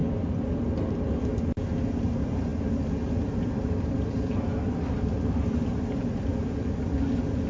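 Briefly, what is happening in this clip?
Steady kitchen hum and rushing noise.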